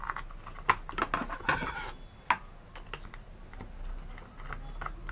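Small clicks, taps and scraping rattles of a plastic terminal-box cover and its screws being handled and fitted onto a water pump motor. One sharp click with a short high ring, about two and a half seconds in, is the loudest sound.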